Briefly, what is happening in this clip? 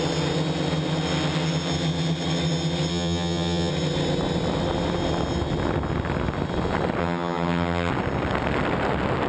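Electric motors and propellers of a MikroKopter hexacopter running in flight, a steady drone of several held tones over a rushing hiss, the tones shifting in pitch a few times as the motor speeds change.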